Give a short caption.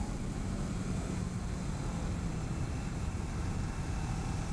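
A 2011 Kawasaki Ninja 650's parallel-twin engine drones at a steady cruise, with heavy wind rush over the microphone; the pitch shifts slightly as the throttle changes.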